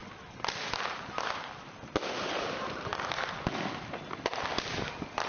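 Fireworks going off: a dozen or so sharp bangs and cracks at irregular intervals, of varying loudness, over a continuous noise of more fireworks.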